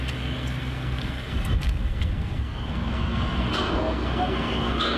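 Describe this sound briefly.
Construction-site machinery running steadily with a low engine hum.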